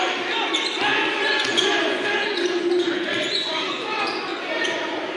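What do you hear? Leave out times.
A basketball being dribbled on a gym floor with players' voices.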